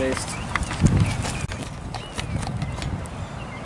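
Outdoor ambience: wind rumbling on the microphone, with scattered short sharp clicks and a few brief high chirps. A short voice sound comes at the very start.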